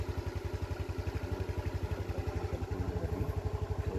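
Vehicle engine idling with a steady, even putter of about a dozen beats a second.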